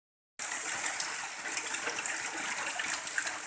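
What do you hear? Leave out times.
Heavy rain on a tin roof, with runoff pouring off the roof edge in a steady stream.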